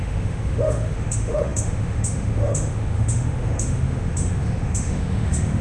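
Sparkling violetear singing: a steady, repetitive series of about ten sharp, high chip notes at roughly two a second, starting about half a second in. Underneath are a low steady rumble and a few short low calls from another bird.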